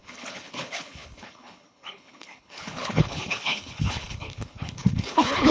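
Dogs scuffling and vocalising as one dog corrects an over-excited young male, louder from about halfway, with a short wavering cry near the end before the sound cuts off abruptly.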